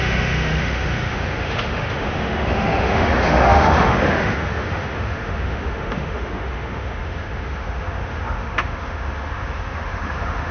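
Street traffic: a low engine hum at first, then a vehicle passing, its noise swelling to a peak about three and a half seconds in and fading away. Quiet street background follows.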